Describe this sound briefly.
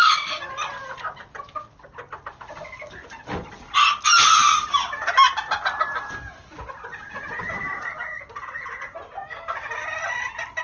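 Brown-red Old English Game bantam chickens calling.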